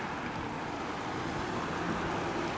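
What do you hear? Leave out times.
A large pack of road racing bicycles passing on asphalt.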